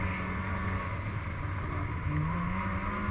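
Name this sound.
vehicle engine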